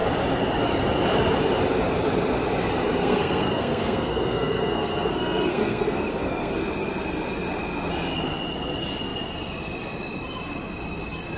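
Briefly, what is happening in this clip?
Kawasaki R160 subway train pulling into the underground station and braking to a stop.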